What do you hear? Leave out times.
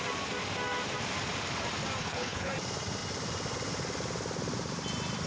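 Busy road traffic heard from a moving vehicle: a steady run of engine and road noise.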